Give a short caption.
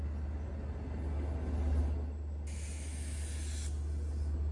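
LIRR C3 bilevel passenger coaches rolling slowly over the rails as the train brakes into the station.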